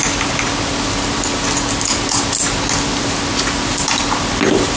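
Light scattered clicks and ticks of fingers and small tools on the metal body of a Kodak Retina IIIS camera as its temporary base plate is unscrewed and lifted off, with a soft knock about four and a half seconds in. A faint steady hum runs underneath.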